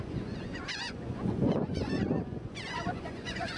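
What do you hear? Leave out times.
A flock of laughing gulls calling, short cries repeated in quick, overlapping runs.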